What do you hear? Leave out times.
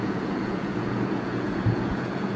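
A steady low hum.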